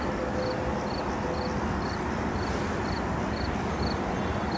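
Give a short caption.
Open-air ambience.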